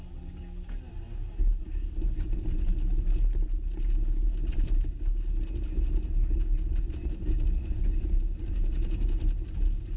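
Excavator's diesel engine stepping up from idle about one and a half seconds in and then running hard under load, with scattered clicks and rattles.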